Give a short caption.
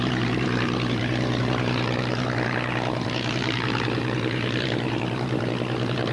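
Supermarine Spitfire's Rolls-Royce V12 piston engine and propeller: two loud passes of the fighter in flight.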